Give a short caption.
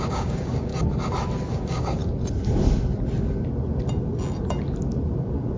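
Kitchen knife slicing through a rolled egg omelette on a wooden cutting board: quiet cuts, scrapes and light taps of the blade on the board.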